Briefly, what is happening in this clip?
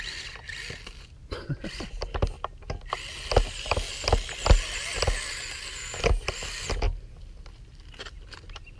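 Losi Micro 1:24 rock crawler's small electric motor and geartrain whining in spurts as it crawls over rocks.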